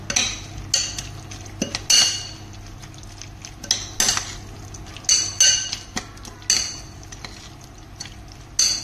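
A metal spoon stirring a wet sauce mixture in a plate, knocking against the plate in sharp, irregular clinks with a short ring, a dozen or so over the stretch.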